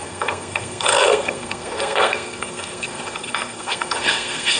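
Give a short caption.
Small clicks and scrapes of hands fitting a fastener and the plastic air-filter housing onto a Honda lawn mower engine, with one sharp click.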